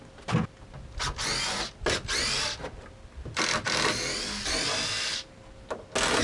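Power drill running in three bursts, each whining up in pitch as it spins, with a few sharp knocks between them, as screws are driven out of a lumber lifting frame being taken apart.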